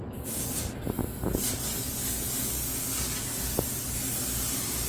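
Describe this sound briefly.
Hand-pump pressure sprayer spraying cleaning solution from its wand onto a tile floor.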